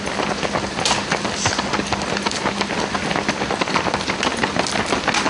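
Footfalls of several runners on an asphalt road, an irregular patter of shoe slaps, with one sharper tap about five seconds in.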